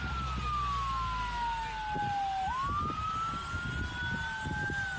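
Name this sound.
siren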